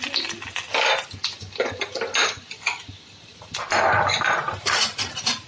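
Steel spoon and steel kadhai clanking: a few sharp metal knocks and clinks, spaced out, with a quiet stretch in the middle.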